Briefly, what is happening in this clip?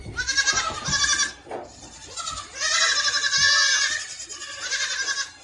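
Many goats bleating at once, one call after another.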